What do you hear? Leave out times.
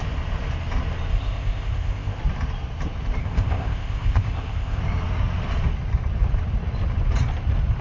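Sportsmobile camper van driving slowly along a rough dirt track, its engine and tyres a steady low rumble that rises and falls with the throttle, heard from a camera on the roof.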